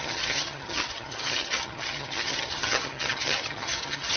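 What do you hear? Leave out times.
Steady hiss of a gas burner under a saucepan of cooking vegetables, broken by a few sharp knocks.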